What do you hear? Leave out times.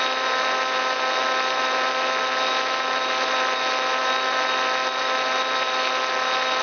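RC plane's motor and propeller running at a steady throttle in flight, a loud, even whine with rushing air noise, picked up by the camera mounted on the plane.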